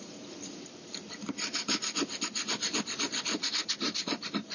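Sandpaper rubbed by hand over a car door panel in quick back-and-forth strokes, scrubbing the last spot of paint out of the centre of a dent. A softer rasp for the first second and a half, then steady strokes several times a second.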